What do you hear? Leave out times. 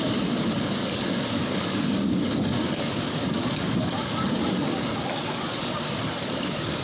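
Rain falling onto a puddled concrete slab: a steady, even hiss, with a few low thuds.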